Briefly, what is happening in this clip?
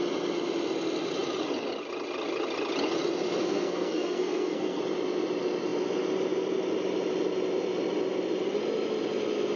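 Radio-controlled model construction machinery running with a steady, slightly wavering hum of motors and drive.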